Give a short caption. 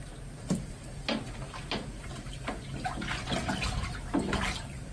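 Buttermilk sloshing and dripping as fresh butter is gathered out of it into a pot of water.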